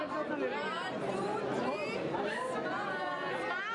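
A crowd of children's voices chattering at once, many overlapping high-pitched voices and no single clear speaker.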